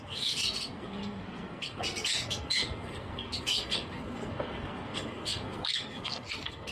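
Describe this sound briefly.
Sun conure chick giving short, harsh squawking calls over and over in irregular clusters.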